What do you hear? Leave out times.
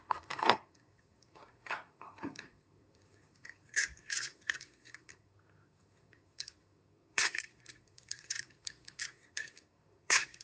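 Small plastic containers of slime add-ins being handled and opened.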